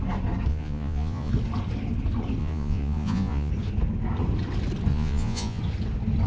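A sailboat's inboard auxiliary engine idling steadily with a low rumble, moments after being started.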